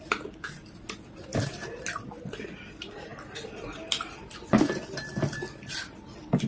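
Eating by hand at a table: irregular taps and clinks of fingers and food against ceramic plates and a small bowl, mixed with close-up chewing and mouth sounds, loudest about four and a half seconds in.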